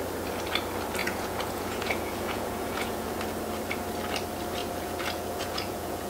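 Close-miked chewing of a mouthful of curry-sauced fettuccine, heard as many small, soft wet mouth clicks scattered irregularly.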